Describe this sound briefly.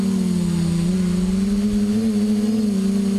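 A multirotor drone's propellers spin up for takeoff.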